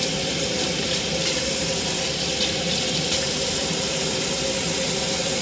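Kitchen faucet running steadily into a stainless steel sink, with water splashing over hair and hands held in the stream.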